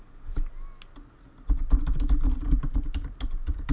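Typing on a computer keyboard: one or two single clicks, then a fast, steady run of key strokes from about one and a half seconds in.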